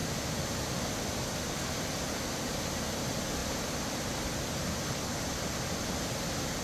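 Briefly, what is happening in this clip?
Steady rushing roar of a tall waterfall pouring into its plunge pool.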